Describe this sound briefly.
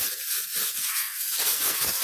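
Plastic bag rustling and crinkling as pieces of pike are shaken and worked in flour.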